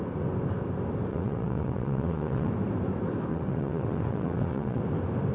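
Motorcycle riding at a steady speed: the engine runs evenly under a constant rush of wind noise on the microphone.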